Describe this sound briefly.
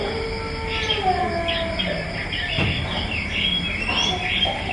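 Small birds chirping in the background: many short, high chirps scattered throughout.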